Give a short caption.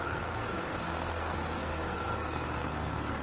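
Mazda RX-8's freshly rebuilt 13B two-rotor rotary engine running under load as the car drives, heard from a microphone in the engine bay. It pulls steadily.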